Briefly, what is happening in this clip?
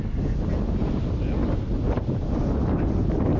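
Strong storm wind buffeting the microphone, a loud, steady rush heaviest in the low range, with heavy surf breaking on the rocky shore underneath.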